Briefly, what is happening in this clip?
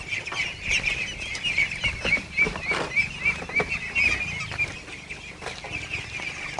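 A flock of farm poultry calling continuously.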